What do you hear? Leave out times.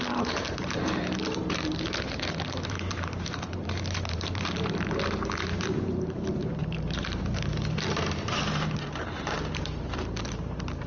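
Clear plastic bag of LEGO pieces crinkling and crackling irregularly as it is handled and pulled open, partly torn with the teeth.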